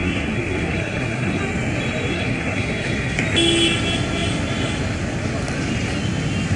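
Busy street-market background: a steady wash of traffic and crowd voices, with a short pitched tone, such as a vehicle horn, about three seconds in.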